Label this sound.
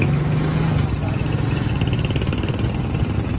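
motorcycle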